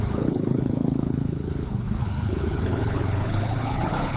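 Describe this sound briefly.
Motorcycle engine running under way, with steady wind and road noise over it; the engine note shifts in pitch several times.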